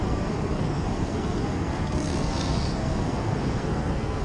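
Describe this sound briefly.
Steady rushing, rumbling outdoor noise from a fast-flowing, swollen river and wind.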